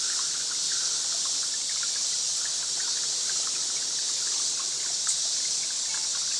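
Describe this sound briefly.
Steady high hiss of trickling spring water, with insects calling.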